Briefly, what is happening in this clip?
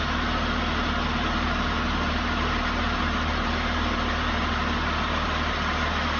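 Honda Pilot's 3.5-litre V6 idling with a steady, even hum.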